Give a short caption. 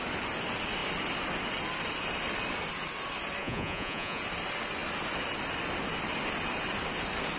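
Hand-held angle grinder with a cutting disc running and sawing through a stone slab: a steady high whine over gritty cutting noise.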